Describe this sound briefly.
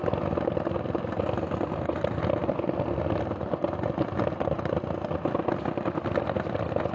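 Skateboard wheels rolling over brick paving: a steady, loud rolling rumble with a droning hum.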